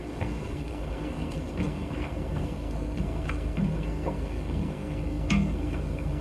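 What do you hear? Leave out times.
Wooden spatula stirring vegetable soup in a stainless steel pot: faint, scattered clicks and taps against the pot, over a low steady hum.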